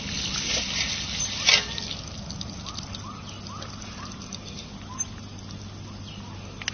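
Water pouring from the cut end of a black polyethylene water pipe and splashing onto wet ground. It tapers off about one and a half seconds in as the pipe finishes draining.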